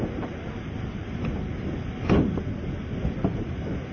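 Wind buffeting the microphone in a low, steady rumble, with one sharp knock a little over two seconds in.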